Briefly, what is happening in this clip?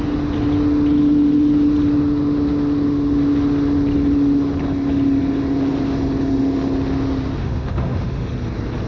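Yamaha FZR600 inline-four engine running at steady cruising revs, under a constant rush of wind and tyre noise on gravel.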